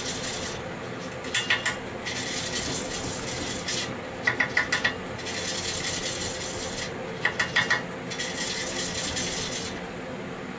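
Valve of a 3.5 hp Briggs & Stratton L-head engine being hand-lapped into its seat with a lapping stick and 400-grit silicon carbide compound: stretches of gritty rubbing, each a second or so long, broken three times by short clusters of light clicks.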